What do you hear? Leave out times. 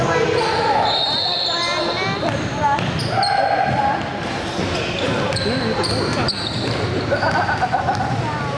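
Basketball game on a hardwood gym court: the ball bouncing on the floor among short sharp knocks and the voices of people talking and calling out.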